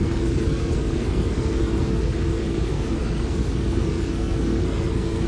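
Steady low rumble of heavy diesel machinery running, with a constant hum and no distinct knocks or changes.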